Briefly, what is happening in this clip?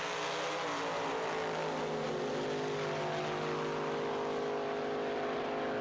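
Drag-racing cars' engines running hard at high revs, a loud, steady engine note of several tones together.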